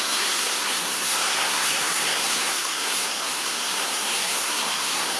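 Steady outdoor background noise, an even hiss with a few faint ticks and no clear single source.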